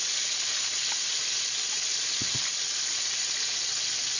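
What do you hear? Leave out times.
Flour-dredged grey snapper steaks sizzling in hot frying oil, a steady loud hiss.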